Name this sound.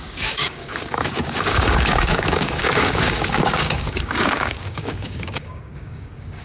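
charcoal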